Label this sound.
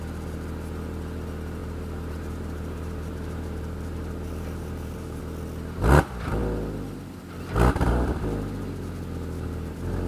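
car engine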